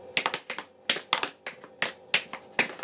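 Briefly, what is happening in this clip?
Tap shoes' metal taps striking a hard floor in tap-dance steps.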